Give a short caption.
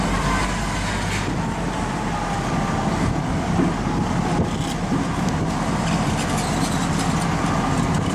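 Diesel locomotive engine of an Angelina & Neches River Railroad unit running with a steady low drone as it moves slowly past with its short train.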